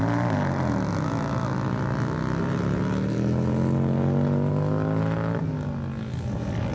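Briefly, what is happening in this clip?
Vintage racing motorcycles, among them a 1937 Indian, running hard around a dirt track. The engine pitch climbs and falls again and again as the riders accelerate and back off for the turns.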